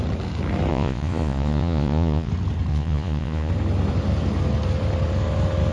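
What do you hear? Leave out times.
Harley-Davidson V-twin motorcycles: a quiet stretch.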